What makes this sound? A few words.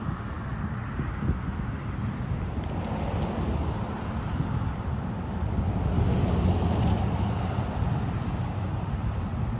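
traffic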